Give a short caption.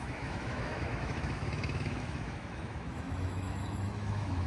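City street traffic: motor vehicles running and passing.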